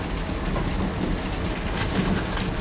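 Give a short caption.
Steady low room rumble.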